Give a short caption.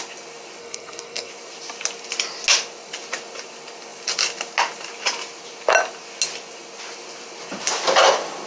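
Irregular clicks, cracks and knocks of ice cubes being worked out of a plastic ice cube tray.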